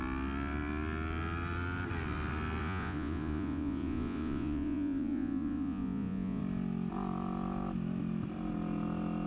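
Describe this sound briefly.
Kawasaki Ninja 400's parallel-twin engine under hard riding.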